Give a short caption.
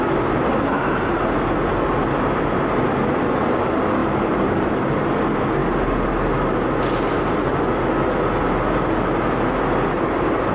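Biscuit production line machinery running: a steady, even mechanical drone.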